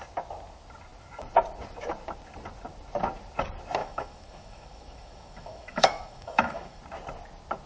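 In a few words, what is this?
radiator parts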